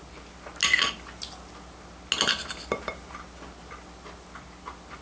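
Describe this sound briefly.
Metal spoon scraping and clicking against a plate as it scoops curry and rice.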